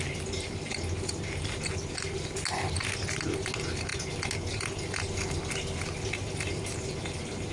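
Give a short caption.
A European hedgehog crunching dry food pellets, in quick runs of sharp crunches.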